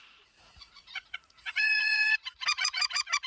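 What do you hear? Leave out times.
A goose call blown close by in loud, quick, regular series.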